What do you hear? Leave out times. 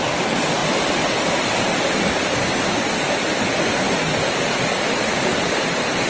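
Fast river water rushing and churning over a stony shallow rapid, a steady rushing noise.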